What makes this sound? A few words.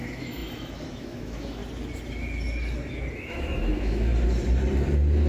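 rumble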